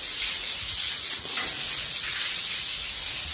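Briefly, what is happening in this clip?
Steady high hiss of outdoor farmyard background, with a few faint, brief bird calls and light movement in a pig pen.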